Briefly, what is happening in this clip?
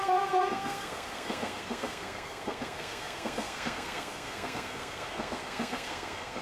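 Long container freight train rolling past, its wagon wheels clicking over the rail joints in a steady rhythm.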